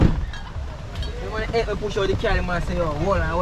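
A voice calls out in drawn-out, wavering tones over a steady low rumble, starting about halfway through.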